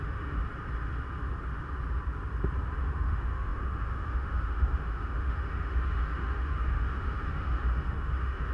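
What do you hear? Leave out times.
Wind rushing over the microphone of a camera carried in paragliding flight: a steady low buffeting rumble with a hiss above it.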